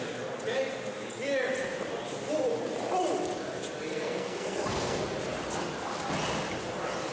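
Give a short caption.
Talking in a large, echoing room, with dull thuds and slaps of feet and bodies on a wrestling mat as two wrestlers tie up and one shoots a double-leg takedown.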